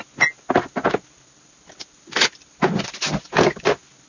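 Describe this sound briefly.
Cosmetic bottles, tubes and plastic containers clicking and knocking as they are set down and sorted into vanity drawers, in irregular bursts.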